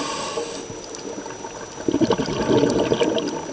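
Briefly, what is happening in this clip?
Scuba diver breathing through a regulator underwater.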